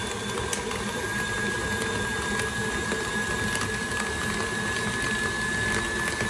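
KitchenAid stand mixer running at high speed, its wire whip beating cream cheese and sweetener in a glass bowl: a steady motor hum with a whine that rises slightly about a second in. The motor is switched off right at the end.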